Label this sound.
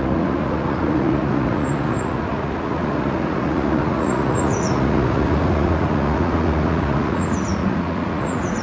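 bird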